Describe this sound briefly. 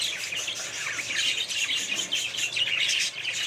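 A flock of budgerigars chattering and chirping without a break, with now and then a short flutter of wings.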